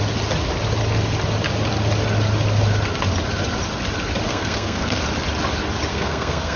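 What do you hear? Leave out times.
Falling dry leaves landing on a leaf-covered lawn: faint, scattered, irregular ticks over a soft steady hiss.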